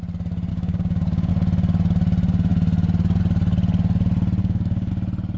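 A vehicle engine running steadily, heard from inside the cab as a low, pulsing hum that grows louder over the first couple of seconds.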